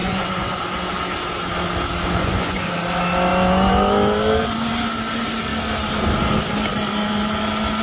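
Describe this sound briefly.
Kawasaki Ninja ZX-25R's 250 cc inline-four engine running steadily at low road speed, heard from the rider's seat.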